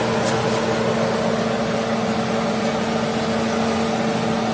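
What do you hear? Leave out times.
A kitchen appliance's motor running with a steady electric hum.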